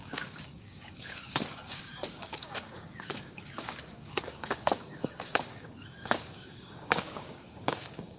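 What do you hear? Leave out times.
Footsteps of people walking.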